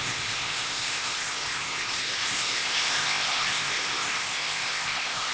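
Steady hiss of background noise, swelling slightly midway, over a faint low hum.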